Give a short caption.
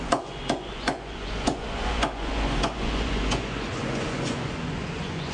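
A heavy cleaver chopping through a fish onto a wooden chopping block.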